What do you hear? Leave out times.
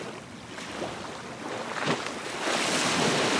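Shoreside wind and surf ambience.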